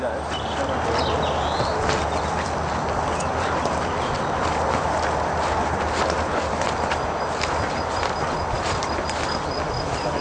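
Steady outdoor background noise with scattered light clicks and ticks through it.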